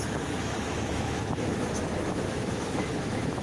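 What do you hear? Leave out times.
Passenger train running on the rails as it pulls out of a station and picks up speed, heard from an open window.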